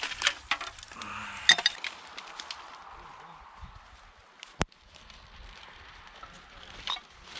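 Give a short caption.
Broken glass and litter clinking and rustling as it is picked out of dry undergrowth by gloved hands for a rubbish bag.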